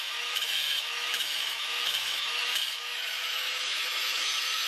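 Angle grinder with a cut-off wheel running at full speed with a steady whine, the wheel grinding into the steel toe of a shoe with a harsh hiss and a few scattered ticks.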